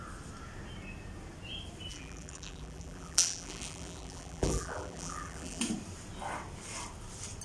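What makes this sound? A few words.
birds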